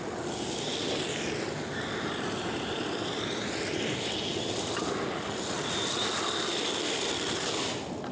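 HobbyKing Rattler 1/8-scale 4WD buggy's brushless electric motor whining as it drives, the pitch rising and falling with the throttle. It is loudest about six and a half seconds in, then drops off sharply near the end.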